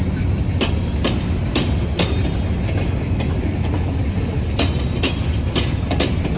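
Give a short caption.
Empty Herzog ballast hopper cars of a freight train rolling past. A steady low rumble of wheels on rail, with frequent sharp clicks and clanks.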